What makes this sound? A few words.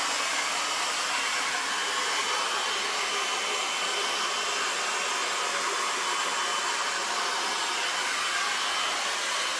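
hair dryer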